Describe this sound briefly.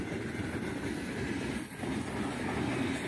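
Open gondola wagons of a heavy freight train rolling past close by at speed: a loud, steady rumble and rattle of steel wheels on the rails, with occasional knocks as wheels pass over rail joints.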